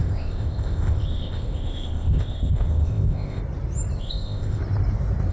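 Woodland birds calling in spring: three short arching notes in a row, then a quick rising note and a higher one about three and a half seconds in, over a steady low rumble on the microphone.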